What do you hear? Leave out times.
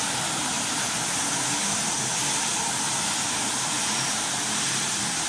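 Vertical flat-glass washing machine running: a steady, even mechanical rush with a faint low hum underneath.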